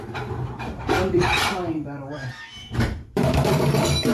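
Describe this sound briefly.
Pots, pans and metal cooking utensils clattering and clinking at a stovetop.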